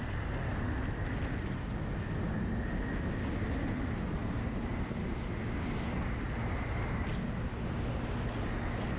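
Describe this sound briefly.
Motorcycle riding at speed, recorded from a handlebar-mounted camera: heavy wind noise rushes over the microphone, and a KTM Duke 390's single-cylinder engine runs underneath.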